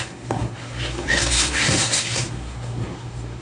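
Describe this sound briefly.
Fresh taro stalks being peeled by hand.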